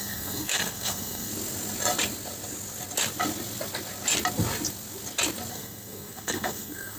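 Sharp clinks of a spatula knocking against a frying pan and a steel plate as fried fritters are lifted out and set down, roughly one a second and unevenly spaced. The first clink, about a second in, is the loudest.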